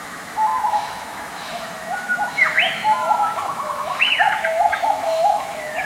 Morning birdsong recorded on a ZOOM H5 & Azden SMZ-30 at 06:30 in April (Autumn in south-eastern Queensland)